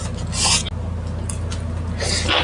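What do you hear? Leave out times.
Two people eating saucy spicy chicken feet and rice by hand: wet chewing, sucking and smacking in short, irregular bursts over a steady low hum.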